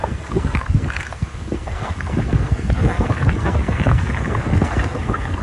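Water splashing and sloshing in irregular strokes, with wind rumbling on the microphone.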